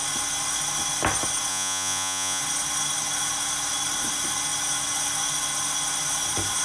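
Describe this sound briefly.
Santoker Q5 coffee roaster running mid-roast: a steady mechanical whir with a high hiss and several fixed tones, and a few sharp single clicks.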